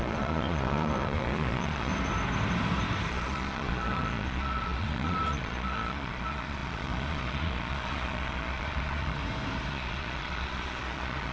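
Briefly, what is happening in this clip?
Airport apron noise: the steady rumble of jet airliner engines, slowly easing off.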